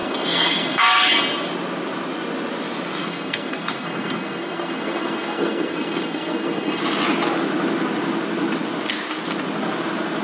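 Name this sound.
press tool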